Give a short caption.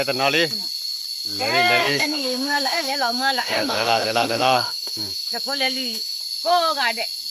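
People talking in short stretches with pauses between, over a steady high-pitched buzz of insects.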